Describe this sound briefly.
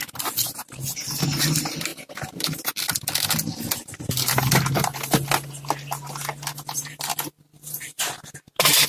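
Suzuki Mehran's plastic instrument cluster and dashboard bezel being handled and pushed into the dash: irregular plastic scraping, rubbing and clicks.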